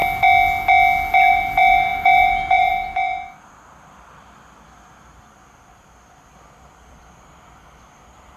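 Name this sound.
level crossing alarm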